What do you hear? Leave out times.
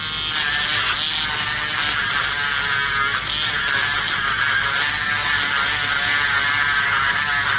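Podiatry rotary nail drill grinding a thick fungal toenail with a burr: a high buzzing whine that wavers in pitch as the burr bites into the nail.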